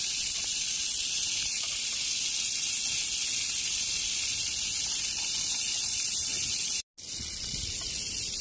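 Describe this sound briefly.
Seafood frying in hot oil: a steady, loud sizzle.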